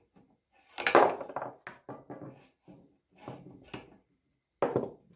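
Metal clanks and rattles from an old Ford flathead starter motor being handled on a workbench, its drive end worked by hand. The loudest clank comes about a second in, with smaller knocks after it and another sharp clank near the end.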